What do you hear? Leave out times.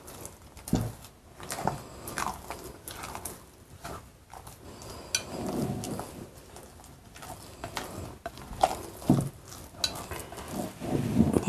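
Thick, moist corn-meal batter being stirred and scraped in a bowl with a spatula: irregular soft squishing strokes and small scrapes of the utensil against the bowl.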